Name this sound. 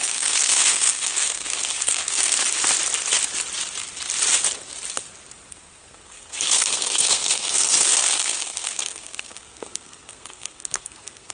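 dry leaves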